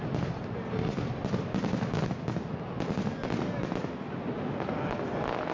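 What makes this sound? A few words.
fireworks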